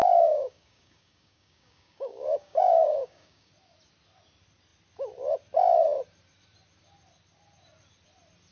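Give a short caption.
Spotted dove cooing.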